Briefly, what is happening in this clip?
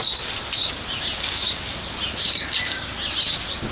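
Small birds chirping and twittering throughout.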